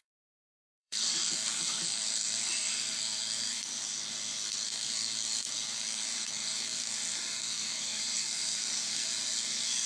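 Steady electrical hum and hiss, with four short sharp clicks about a second apart midway through.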